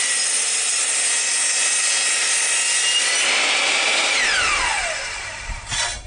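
Bosch sliding miter saw running with a steady high whine while it cuts a wooden fence picket; about four and a half seconds in the trigger is released and the blade winds down with a falling whine.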